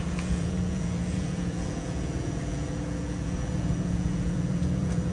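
Square-body Chevrolet pickup's engine idling steadily, an even low rumble.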